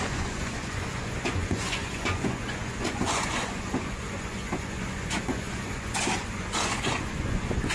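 Steel shovels scraping and scooping wet concrete mix off a concrete floor, in short irregular strokes, over a steady engine hum.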